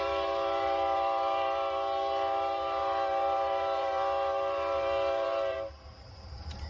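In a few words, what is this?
train horn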